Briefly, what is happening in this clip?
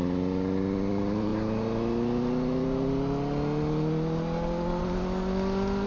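Benelli 600i inline-four engine accelerating through one long gear, its pitch climbing steadily.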